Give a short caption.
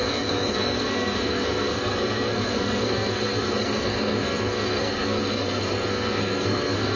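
TM-26120G centre lathe turning a 4-inch induction-hardened chrome bar with a carbide insert under flood coolant, running steadily.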